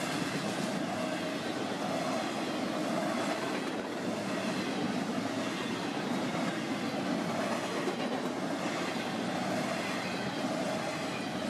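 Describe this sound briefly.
Freight train's double-stack intermodal well cars rolling past close by: a steady, loud rumble of steel wheels on the rails, with the wheels clattering over the rail joints.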